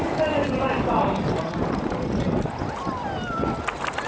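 People talking close by over the low, steady rumble of a Grumman Ag-Cat biplane's radial engine as the plane taxis.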